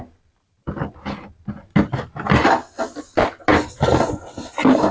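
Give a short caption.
Irregular handling sounds: a run of short knocks, taps and rustles.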